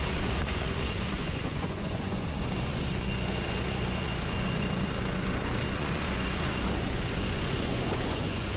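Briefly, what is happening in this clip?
Racing kart engine running hard, heard onboard during a race, its note rising and falling as the driver goes on and off the throttle.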